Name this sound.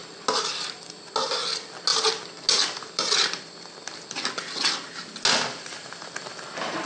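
frying pan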